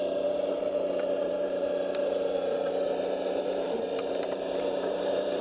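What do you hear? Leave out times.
Engine sound of a 1:16 scale RC military model running steadily.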